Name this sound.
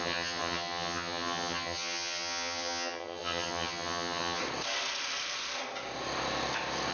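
impact wrench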